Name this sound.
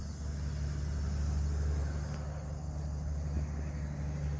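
vehicle engine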